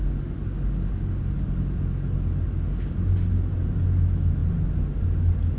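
A low, steady rumble that grows a little stronger about halfway through.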